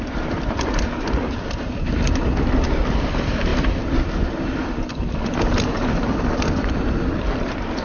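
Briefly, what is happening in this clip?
Polygon Siskiu T7 mountain bike riding fast down a dirt trail: wind rushing over the camera microphone and knobby tyres rolling on dirt, with scattered clicks and rattles from the bike over bumps.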